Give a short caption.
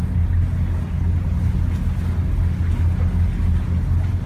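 Steady low machine drone from the houseboat's onboard machinery, an engine-like hum that holds unchanged throughout.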